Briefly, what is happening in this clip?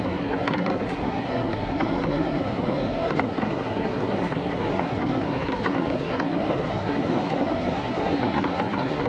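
Running noise of a KiHa 31 diesel railcar heard from inside the passenger cabin: a steady hum of engine and wheels on rail, with scattered light clicks.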